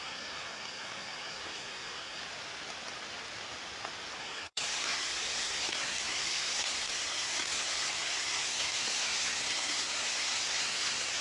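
Steady rain falling on the woods: an even hiss with scattered drop taps. It breaks off for an instant about four and a half seconds in and comes back louder.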